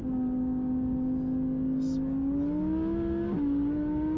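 Twin-turbocharged Audi R8 engine pulling hard under acceleration, heard from inside the cabin. Its pitch holds and then climbs, with a quick dip at a gear change about three and a half seconds in.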